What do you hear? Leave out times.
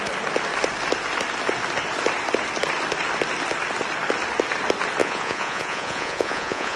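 Audience applauding steadily, a dense patter of many hands clapping.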